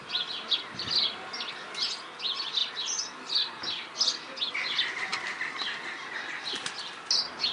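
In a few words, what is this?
birds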